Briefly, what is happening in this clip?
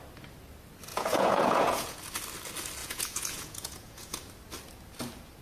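Packaging crinkling as it is handled and unwrapped: a few short crinkles.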